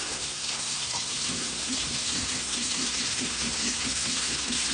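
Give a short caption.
Steady hiss and fine patter of falling rain.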